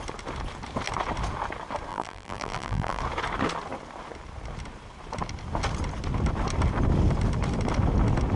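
Mountain bike descending a rough dirt and rock trail: tyres rolling over the ground with the bike rattling and sharp knocks over bumps, the two hardest about a second and a half and three and a half seconds in. A low rumble builds over the last three seconds.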